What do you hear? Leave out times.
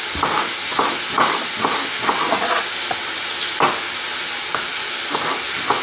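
Knife slicing tomatoes on a wooden chopping board.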